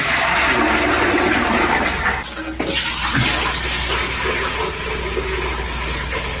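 Milk being poured in a steady splashing stream into aluminium pots. The stream breaks off about two seconds in, and a second, somewhat quieter pour follows from a plastic drum.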